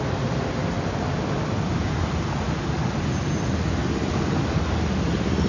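Steady city road traffic: cars and motorcycles passing, a continuous rumble of engines and tyres that swells a little near the end as a car drives close.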